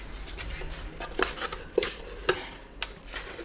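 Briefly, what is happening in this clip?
Kitchen handling noises: a few light knocks and clinks of pans and utensils.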